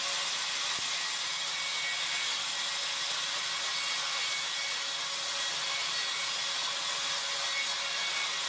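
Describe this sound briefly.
Sawmill band saw ripping lengthwise through a log: a steady, unbroken whine of the running blade over the rasp of the cut.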